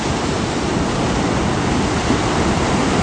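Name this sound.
ocean waves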